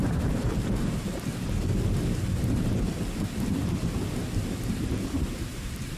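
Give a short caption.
Thunderstorm: steady rain falling.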